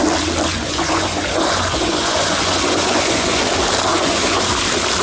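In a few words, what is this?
water hose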